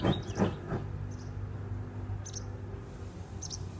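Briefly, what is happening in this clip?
Caledonian Railway 0-6-0 steam locomotive No. 828 working away.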